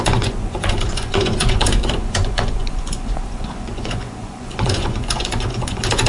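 Typing on a computer keyboard: quick runs of key clicks that thin out briefly in the middle, then pick up again.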